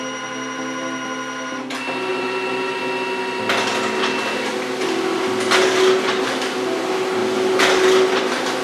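Canon MF270-series mono laser multifunction printer making a copy from its automatic document feeder. A steady motor whine gives way about three seconds in to the whirring rush of paper feeding through, with three louder surges in the second half.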